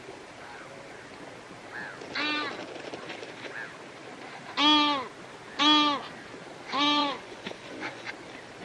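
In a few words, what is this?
waterfowl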